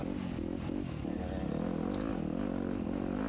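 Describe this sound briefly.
Enduro dirt bike engine revving hard and easing off over and over.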